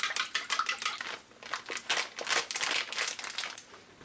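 A utensil beating egg and water in a stainless steel bowl, making rapid, irregular clicks and scrapes against the metal.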